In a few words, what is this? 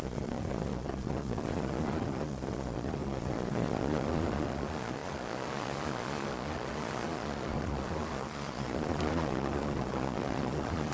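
outboard motor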